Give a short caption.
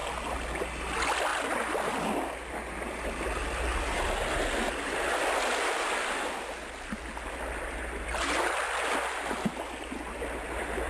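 Ocean surf.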